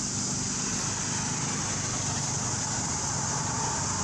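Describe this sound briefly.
Steady outdoor background noise: a low rumble under a constant high hiss, with no distinct event standing out.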